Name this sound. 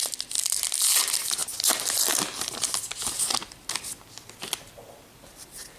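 card pack wrapper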